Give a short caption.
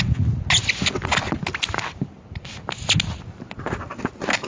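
Handling noise from the camera being gripped and set down.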